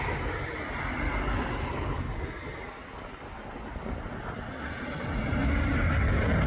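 Twin-engine jet airliner (Airbus A320neo-family) climbing out at takeoff power: a steady jet roar with a thin high whine, the low rumble swelling and growing louder about two-thirds of the way through as the aircraft passes closer.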